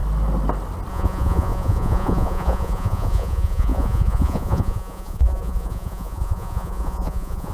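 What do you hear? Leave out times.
Vauxhall Astra Mk3 driving slowly over a rough, rutted mud track, heard from inside the cabin.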